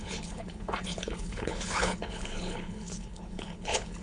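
Close-miked wet chewing and smacking of rotisserie chicken, with irregular squelchy bites, the loudest about halfway through and just before the end.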